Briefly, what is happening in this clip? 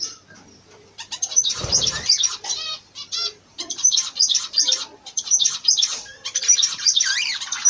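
A flock of budgerigars chattering: rapid, high chirps and warbles in bouts, with short pauses between them. A soft thump comes part way through.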